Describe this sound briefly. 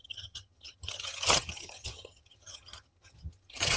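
Clear plastic saree packaging crinkling and rustling in irregular bursts as it is handled and a saree is pulled out of it.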